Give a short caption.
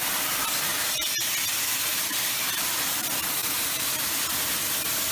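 Steady hiss of water spraying from a car-wash pressure washer.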